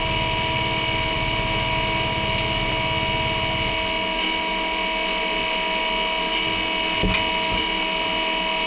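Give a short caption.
Steady, loud hum with fixed tones inside the cabin of a Hummer rally truck standing still.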